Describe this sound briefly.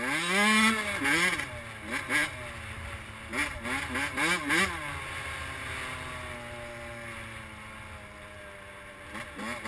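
Suzuki RM85 two-stroke dirt bike engine running under way, its pitch rising and falling over and over with throttle and gear changes.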